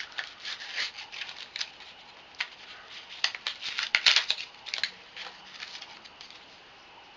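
Packaging of a thread locker being opened by hand: a run of irregular crinkles, clicks and snaps, busiest about three and a half to four and a half seconds in, dying away near the end.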